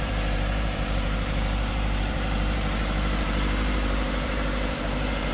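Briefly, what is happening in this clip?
Atlas Copco XAS towable air compressor's diesel engine running at a steady idle.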